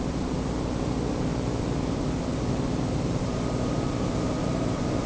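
A steady low hum made of several layered pitches, with no distinct events; a faint higher tone joins about three and a half seconds in.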